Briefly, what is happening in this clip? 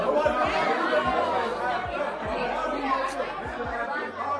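A group of people talking over one another: overlapping chatter with no single clear voice.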